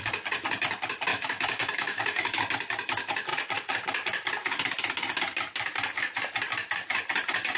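Wire whisk beating eggs in a plastic bowl: a fast, steady clicking of about six strokes a second.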